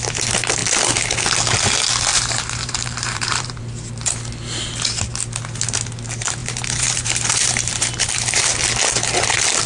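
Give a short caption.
Foil wrappers of Panini Prizm football card packs crinkling and being torn open by hand, in irregular bursts with short pauses, over a steady low hum.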